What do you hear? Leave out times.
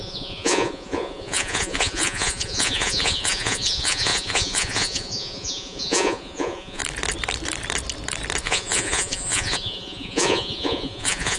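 Birds chirping over a dense run of sharp clicks and taps.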